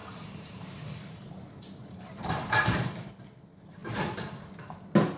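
A frying pan of spaghetti being tossed and shifted about on a gas stove's metal grate: three short clattering scrapes, the loudest about two seconds in, the others about three and a half and four and a half seconds in.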